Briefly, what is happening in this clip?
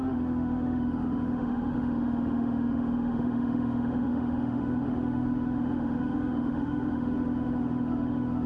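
A vehicle's engine running under way.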